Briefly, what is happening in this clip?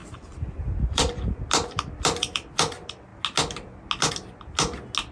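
Ratchet wrench turning the valve guide puller's bolt.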